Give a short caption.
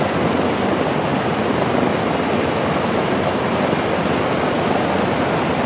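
Lockheed P-38F Lightning's liquid-cooled Allison V-1710 V-12 engines running steadily on the ground.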